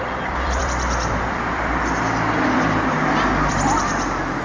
children playing in a closeby schoolyard.
8 November, 13:03